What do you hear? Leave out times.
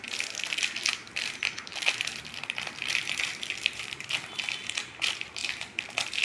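Thin plastic wrapping crinkling and rustling as it is handled and pulled open by hand, in many short irregular crackles with a few sharper clicks.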